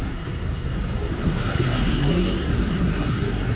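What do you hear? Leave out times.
Busy street traffic of motorbikes and cars running and passing in a steady hum.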